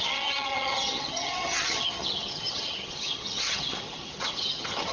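Ewes bleating in a barn pen: one drawn-out, wavering bleat in the first second or so. Two short, sharp noisy bursts follow, about two seconds apart.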